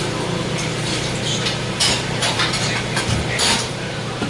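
Two brief clinks about a second and a half apart over a steady low hum.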